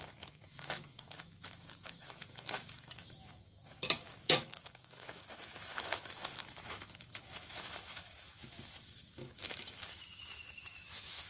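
A plastic courier mailer being snipped with scissors and pulled open by hand, its plastic crinkling and crackling throughout, with two sharp loud snaps about three and a half seconds in. Near the end, a bubble-wrapped packet rustles as it is drawn out.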